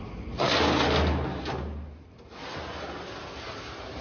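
12-gauge Hardox 450 steel wear-plate liner sliding and scraping along the steel floor of a combine feeder house: a sudden clank and scrape about half a second in that fades over a second or so, then quieter scraping as the plate is pushed into place.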